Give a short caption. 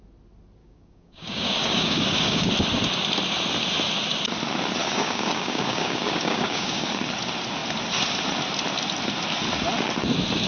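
Floodwater rushing through opened dam spillway gates, released downstream.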